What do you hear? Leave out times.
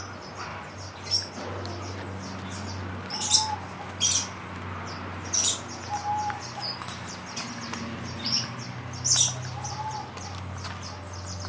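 Small birds chirping.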